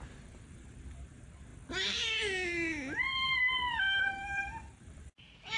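A cat's long meow, starting about two seconds in and lasting about three seconds: it first falls in pitch, then holds on two steady notes, each lower than the last. After a brief drop-out near the end, another cat's short meow begins.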